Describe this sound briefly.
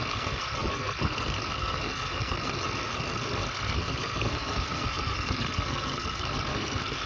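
A Ford 7.3 L Power Stroke V8 turbo diesel being started for the first time after its fuel bowl was opened for a new fuel pressure spring.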